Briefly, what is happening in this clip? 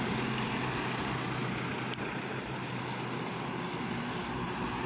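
Steady drone of heavy diesel traffic.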